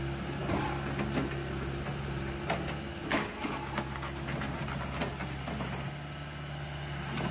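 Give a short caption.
Hitachi hydraulic excavator's diesel engine running steadily while the boom and bucket are worked.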